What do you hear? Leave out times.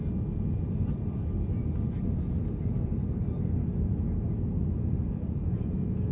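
Steady cabin noise of a jet airliner in flight, heard from a window seat over the wing: engines and rushing air making an even low rumble with a faint steady hum above it.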